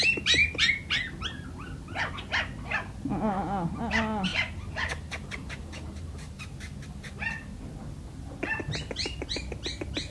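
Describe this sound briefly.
Pomeranian puppies yipping and whining in rapid runs of short, high-pitched calls that slide down in pitch.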